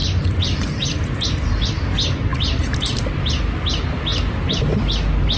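A bird chirping over and over, a short high falling note repeated evenly about two to three times a second, over a low steady rumble.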